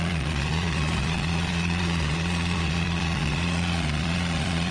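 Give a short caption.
Farmtrac 6055 tractor's diesel engine running steadily and loud under heavy load, dragging two disc harrows through the soil.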